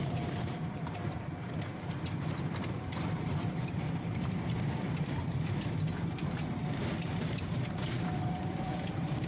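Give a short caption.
Engine and road noise of a moving vehicle heard from on board: a steady low rumble, with a faint thin whine that comes and goes.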